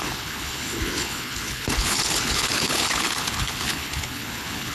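Fingers scraping and picking through loose sandy soil around a wild yam tuber, a faint crumbling and crackling with a few small clicks, thickest a couple of seconds in.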